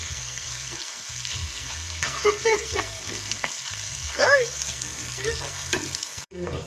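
Cassava chunks deep-frying in hot oil in a pan, a steady sizzle. Two short wavering cries break through about two and a half and four and a half seconds in, the loudest moments.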